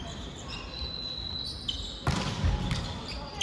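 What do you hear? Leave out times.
Volleyball being played in a large, echoing gymnasium: the ball is struck again and again by hands and arms in short sharp hits, and players shout and call out during the rallies.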